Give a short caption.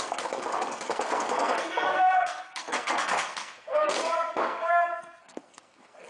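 Reball markers firing reusable rubber balls in rapid streams of shots in an indoor sports hall, breaking off briefly a few times, with shouted voices between the volleys.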